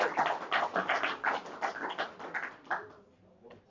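Audience applauding, a dense patter of hand claps that thins out and stops about three seconds in.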